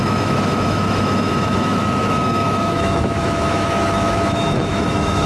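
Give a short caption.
Military helicopter turbine and rotor noise heard from inside the aircraft.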